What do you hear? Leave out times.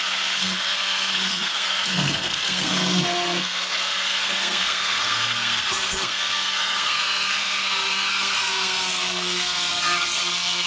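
Angle grinder grinding down the rough, rusted steel edge of a pickup's rocker panel, running steadily with its pitch wavering.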